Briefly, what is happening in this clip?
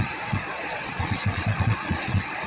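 Computer keyboard keys tapped softly in short irregular runs, typical of nudging a layer into place with the arrow keys.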